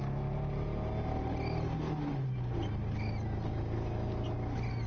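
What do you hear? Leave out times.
Car engine and road noise heard from inside the moving car's cabin.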